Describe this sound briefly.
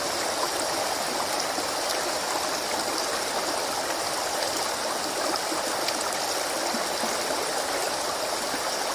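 Shallow stream running over stones and around a boulder: a steady, even rush of water.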